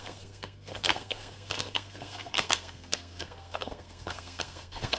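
A crumpled sheet of lined paper rustling and crackling in irregular bursts as it is unrolled and smoothed out by hand.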